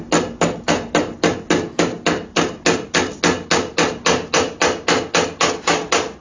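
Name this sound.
hammer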